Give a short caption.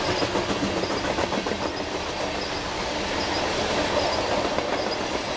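Loaded coal hopper cars rolling past at close range: steady rumble of steel wheels on rail with a continuous rhythmic clickety-clack as the wheels pass over the track.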